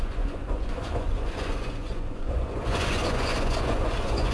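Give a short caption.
Alstom Citadis 302 tram running: a steady low rumble.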